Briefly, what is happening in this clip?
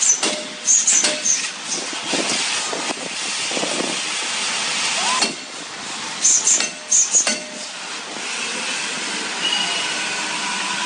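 Power forging hammer striking a red-hot steel bar on its anvil.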